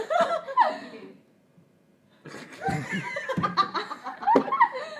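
Girls laughing, breaking off for about a second partway through, then laughing again.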